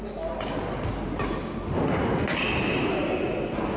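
A few sharp hits of badminton rackets striking a shuttlecock during a rally, about a second apart, the last and loudest about two and a half seconds in, ringing briefly in a reverberant sports hall, with voices in the background.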